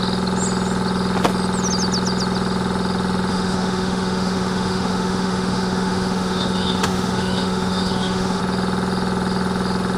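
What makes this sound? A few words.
motor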